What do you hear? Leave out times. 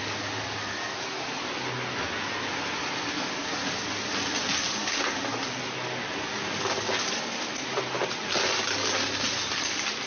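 Shark upright vacuum cleaner running on a shag rug, with small bits of debris rattling and clicking as they are sucked up through the nozzle. The clicks come in irregular flurries over the steady motor noise.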